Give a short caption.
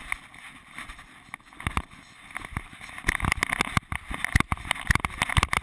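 Irregular rubbing, bumping and clattering from a GoPro Hero 2 camera strapped to a dog as the dog moves about.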